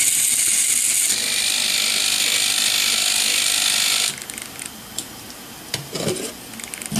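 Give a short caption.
Small continuous-rotation hobby servo motors whirring steadily as they turn 3D-printed turntables.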